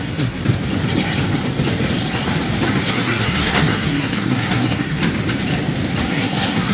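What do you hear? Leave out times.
Q class 0-6-0 steam locomotive No. 30541 passing with its train of coaches.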